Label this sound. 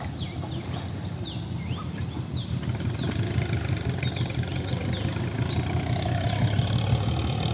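birds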